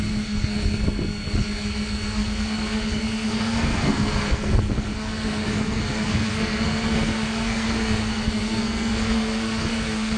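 Tricopter's three brushless motors (RCMC 2212, spinning 10x5 props) humming steadily in flight, heard from the onboard camera, over a low irregular rumble of wind and prop wash on the microphone.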